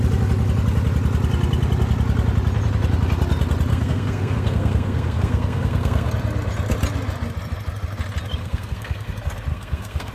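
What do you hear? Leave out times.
Single-cylinder diesel engine of a loaded công nông farm truck chugging under load, with rapid, even firing pulses.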